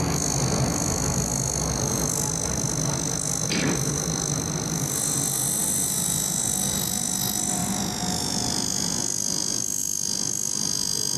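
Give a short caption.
High-frequency facial machine with a neon-gas glass electrode running on the skin, giving a steady, high-pitched electrical buzz.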